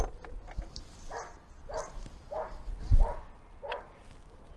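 A dog barking in a steady run of short barks, about one every two-thirds of a second. Sharp clicks of the miter saw being handled are heard just after the start and again near the end.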